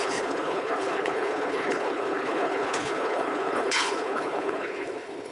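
Steel slotted spoon knocking and scraping against a steel pot and a glass bowl while wet blanched spinach is lifted across, with a few sharp clinks, the loudest about three and a half seconds in, over a steady hiss that fades near the end.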